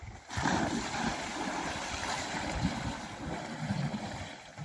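Water splashing and churning as elephants wallow and tussle in a river. A rush of splashing starts about half a second in and eases off near the end.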